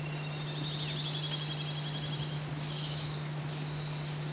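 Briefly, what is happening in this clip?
Evening forest insect chorus: a steady high trill and repeated chirping pulses, with a few short falling whistles.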